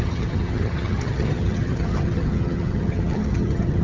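A vehicle engine running close by, a steady low rumble that grows a little louder after about a second and a half as it draws nearer.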